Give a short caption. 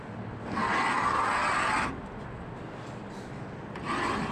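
A hand tool scraping and rubbing on sheet material laid on a worktable, in irregular strokes.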